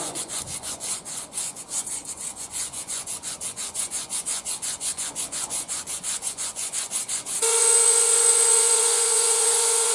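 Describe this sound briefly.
Abrasive cloth strip pulled back and forth around a steel ferrule held in a vise, a quick rhythmic rasping.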